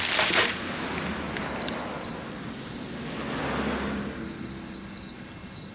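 Plastic bag crinkling as it is handled, then a low rumbling noise that swells about three to four seconds in and fades away, as of a passing vehicle.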